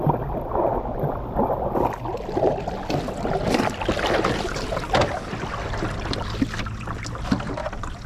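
Water splashing and trickling, with scattered small knocks, busiest in the first half.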